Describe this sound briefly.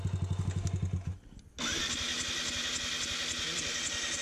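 Electric starter cranking a Yamaha Raptor 660's single-cylinder engine, which spins over without catching. The rider suspects the timing chain has broken because the engine just spins.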